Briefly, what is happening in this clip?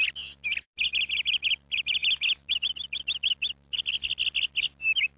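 Birds chirping and trilling continuously in quick, repeated phrases.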